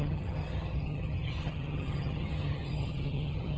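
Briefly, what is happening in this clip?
Steady low rumble with a hiss above it, unchanging throughout, with no distinct events.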